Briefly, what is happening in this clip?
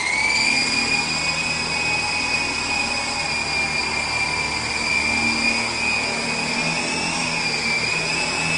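Electric rotor motors of an MJX T-10 toy RC helicopter whining as it spools up and flies.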